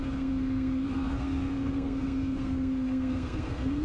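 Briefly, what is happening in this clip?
Kawasaki Ninja ZX-25R's 249 cc inline-four running at high revs under way, its note holding a near-steady pitch.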